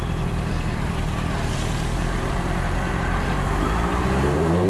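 Honda sport motorcycle's engine running steadily at low speed on the move, heard from on the bike; near the end the engine note rises as the rider opens the throttle and accelerates.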